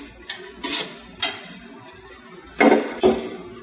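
A pencil scratching marks along a speed square on a pine board, in two short strokes, with a sharp tick about one and a half seconds in. Then two wooden knocks as the board is shifted on the workbench, near the end.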